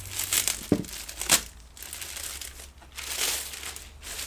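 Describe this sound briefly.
Clear plastic bag crinkling and rustling as a laptop is slid out of it, with a few sharp crackles along the way.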